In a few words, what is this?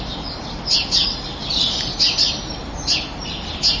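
birds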